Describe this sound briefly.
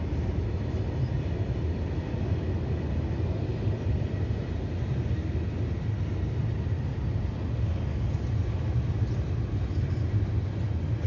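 Long freight train of ČD Cargo covered hopper wagons rolling past close by: a steady, loud low rumble of wheels on rail, with occasional clicks as wheels cross rail joints.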